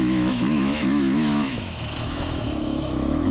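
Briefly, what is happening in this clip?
Beta RR 430 single-cylinder four-stroke enduro engine being ridden hard, revs rising and falling with the throttle.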